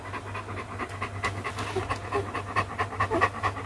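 A Great Dane mother dog panting quickly and steadily while nursing her newborn puppies.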